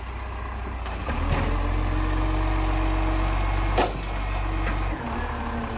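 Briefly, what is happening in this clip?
Garbage truck's diesel engine running, its revs stepping up and down several times.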